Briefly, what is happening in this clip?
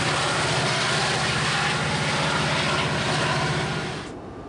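Metra bilevel commuter train passing close at speed, a dense steady rumble of wheels on the rails.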